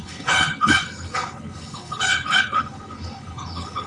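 Two short bouts of high-pitched animal calls in the background, the first about half a second in and the second a little past two seconds, over faint background noise.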